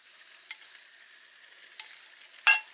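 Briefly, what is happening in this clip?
Meat and egg sizzling and simmering in an aluminium pot over a gas stove, with chopsticks stirring and clicking against the pot.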